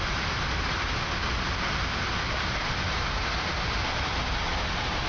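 Steady, even rushing hiss of air-conditioning airflow inside a parked Boeing 787-9 with its engines not yet started.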